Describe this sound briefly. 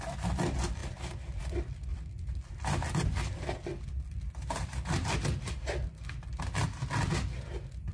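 Kitchen knife slicing through rolled savoy cabbage leaves onto a wooden chopping board: irregular crisp cuts and knocks of the blade on the board, with the leaves rustling as they are handled.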